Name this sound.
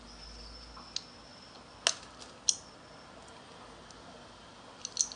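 pneumatic fitting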